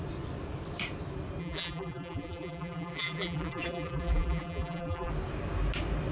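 Eating utensils clinking against a plate: about half a dozen sharp, short clinks at uneven intervals, the loudest about two and three seconds in.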